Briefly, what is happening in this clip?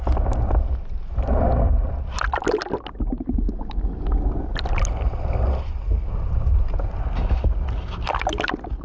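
Choppy lake water sloshing and splashing over a camera held at the surface, with a heavy low rumble and many sharp splashes.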